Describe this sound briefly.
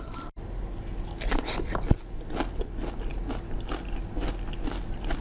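Close-miked biting and chewing, many short crisp crunches. First a frozen chocolate ice-cream bar is bitten.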